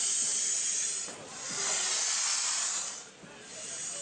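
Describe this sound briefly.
GWR steam locomotive blowing off steam in a loud, steady hiss.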